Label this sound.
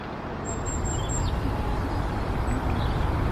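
outdoor ambience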